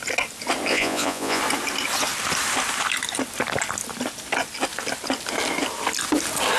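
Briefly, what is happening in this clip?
Close-miked chewing of steak: a dense run of wet, irregular clicking and smacking mouth sounds.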